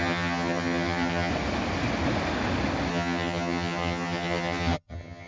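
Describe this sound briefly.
Fast stream water pouring over a small drop through a gap in a dry-stone wall.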